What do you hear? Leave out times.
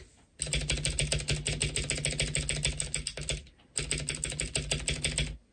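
Typing on a Womier K66 mechanical keyboard fitted with clicky Gateron Blue switches.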